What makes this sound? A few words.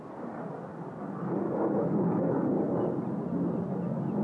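jet aircraft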